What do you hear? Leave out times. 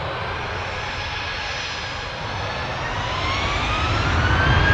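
Boeing 737-700's two CFM56-7B turbofan engines spooling up to takeoff thrust.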